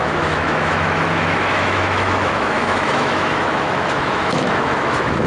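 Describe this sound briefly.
Hinged metal wheelchair ramp of a trolleybus being flipped out of the doorway by hand and dropped onto the pavement.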